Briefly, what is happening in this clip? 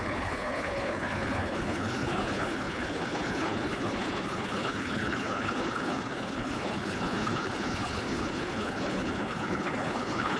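Freight train of double-deck car-transporter wagons, hauled by an electric locomotive, passing close by.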